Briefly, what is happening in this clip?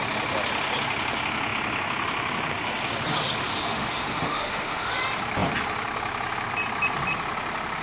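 Fire truck's diesel engine running steadily, with voices of people nearby underneath.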